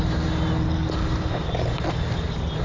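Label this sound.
ambient rumble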